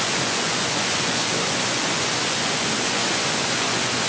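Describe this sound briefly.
Steady, loud hiss of recording static, brightest in the treble, with no other sound over it.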